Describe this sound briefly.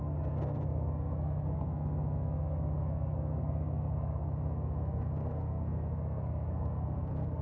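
Harley-Davidson Sport Glide's V-twin engine under way.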